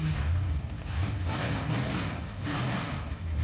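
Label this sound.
truck engine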